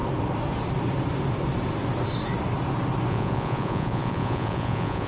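Steady road and engine noise inside a moving car's cabin, a low even rumble, with one brief sharp high noise about halfway through.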